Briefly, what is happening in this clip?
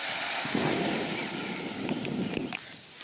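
Road racing bicycles passing close by.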